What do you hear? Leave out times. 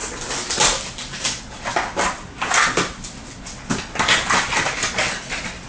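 Hands handling and opening trading-card packaging: crinkling wrappers and cardboard, with many sharp clicks and rustles.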